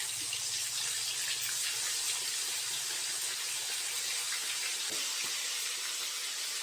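Marinated fish pieces deep-frying in hot oil in a kadai: a loud, steady sizzle of fast-bubbling oil that eases slightly over the seconds.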